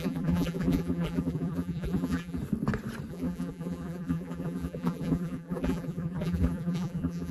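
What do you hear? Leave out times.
Small electric motor humming as it turns the drum of a handmade toy washing machine, with the small towel inside tumbling and flopping against the plastic drum in soft, irregular knocks.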